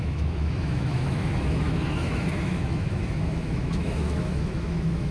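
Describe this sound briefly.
Steady low rumble of vehicle engines and road traffic.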